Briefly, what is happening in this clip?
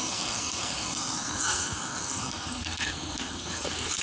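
Aerosol spray can of aluminium enamel paint spraying onto a steel base plate.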